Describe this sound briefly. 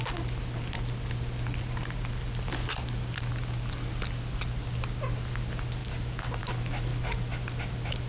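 Havanese puppies about 20 days old nursing from their mother: irregular wet suckling and smacking clicks.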